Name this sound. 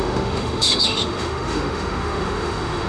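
bird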